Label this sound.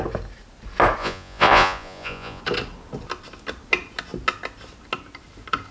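hammer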